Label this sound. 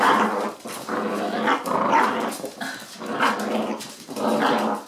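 puppy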